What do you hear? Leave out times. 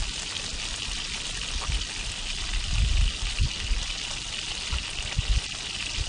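Fish frying over an open fire, with a steady sizzle throughout.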